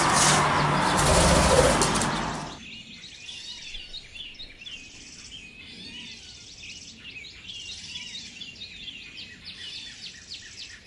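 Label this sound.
songbird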